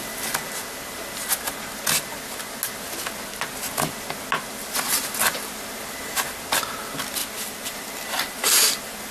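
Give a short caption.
Amazon Fire HD 10 tablet's plastic housing being pried apart: scattered sharp clicks and snaps as its plastic tabs release, with a few short scraping sounds.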